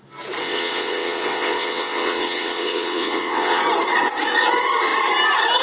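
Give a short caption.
Commotion of a scuffle.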